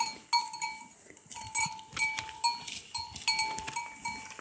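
A cowbell-type livestock bell clanking irregularly among grazing horses, its strikes coming several times a second on one ringing metallic note, mixed with short sharp clicks.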